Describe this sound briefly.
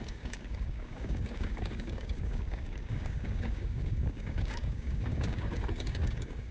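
Steel hardtail mountain bike ridden fast down a rough dirt forest trail, heard from a body-mounted action camera: a constant low rumble of tyres and wind on the microphone, with frequent clicks and rattles from the chain and frame over roots and bumps.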